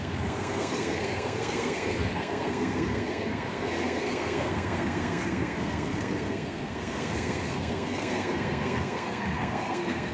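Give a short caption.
Freight train cars rolling past at close range: a steady rumble of steel wheels on the rails with a running clickety-clack of wheels over the rail joints.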